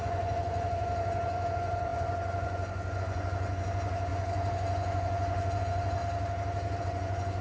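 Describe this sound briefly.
Inboard engine of a wooden abra water taxi running steadily while the boat is under way. It makes a low, even drone with a constant higher-pitched whine above it.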